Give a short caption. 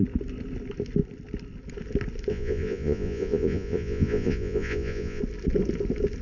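Water sloshing and gurgling.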